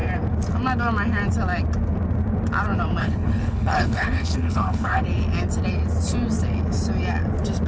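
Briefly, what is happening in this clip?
Steady low rumble of road and engine noise inside a moving car's cabin, with a woman talking over it.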